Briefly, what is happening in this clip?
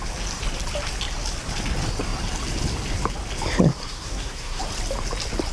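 Stream water running and trickling steadily, with a few light clicks.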